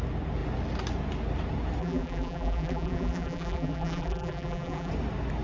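A person biting into and chewing a piece of fried chicken, with a few faint crunches of the crust over a steady low hum of room noise.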